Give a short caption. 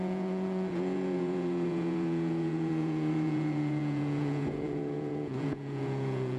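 A motorcycle engine pulling through the gears.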